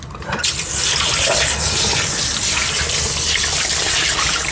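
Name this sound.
water tap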